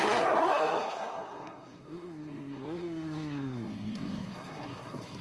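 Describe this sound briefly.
Rally cars racing past one after another at full throttle, engines revving hard, the pitch climbing and dropping at each gear change.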